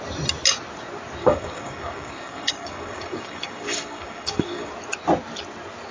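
A person eating a meal: scattered small clicks and smacks from a spoon and chewing, the loudest click about half a second in.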